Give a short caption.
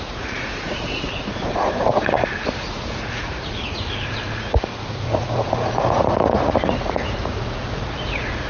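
Small birds chirping in the background throughout.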